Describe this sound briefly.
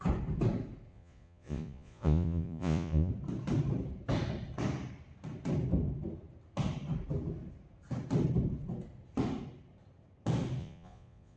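Boxing-gloved punches and kicks landing on free-standing heavy bags and a padded training dummy.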